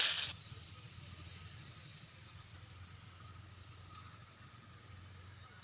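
Fish sizzling in oil on an iron tava, cut off less than half a second in. Then an insect's high, steady trill with a fast, even pulse carries on unbroken.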